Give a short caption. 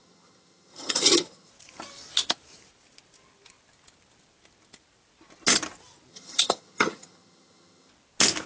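Spring-loaded desoldering pump being cocked and fired over a circuit board.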